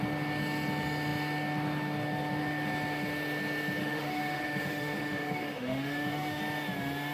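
Backpack leaf blower running at a steady high speed. Its pitch dips briefly about five and a half seconds in and again a second later, then steadies.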